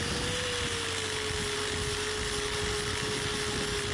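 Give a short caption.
Small 4-inch angle grinder running continuously with an 80-grit flap wheel, grinding the rubber side lugs off an RC crawler tire's sidewall.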